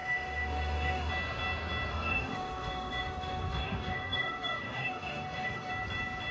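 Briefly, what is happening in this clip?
Metra bilevel commuter train rolling past and away.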